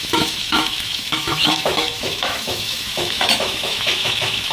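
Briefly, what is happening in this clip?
Chopped onions sizzling steadily as they go into hot oil in a frying pan, while a metal spoon scrapes and clinks them off a steel plate into the pan.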